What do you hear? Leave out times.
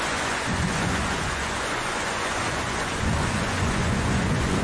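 Steady, heavy rainfall, with low rumbles of thunder.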